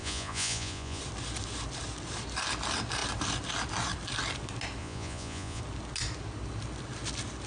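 Long kitchen knife sawing through a baked beef mince doner kebab loaf, held with a carving fork on a plastic-wrapped wooden cutting board: a run of short rasping strokes in the middle, then one sharp click about six seconds in.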